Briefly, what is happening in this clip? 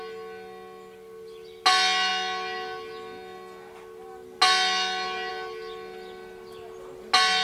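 Church bells of San Zeno in Pelugo swinging in a distesa peal.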